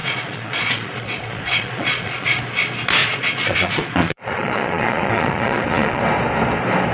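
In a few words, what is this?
soldering torch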